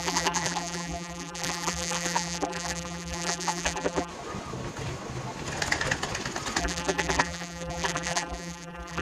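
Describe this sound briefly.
Wire whisk clicking rapidly against the sides of a bowl as butter and condensed milk are creamed by hand for buttercream.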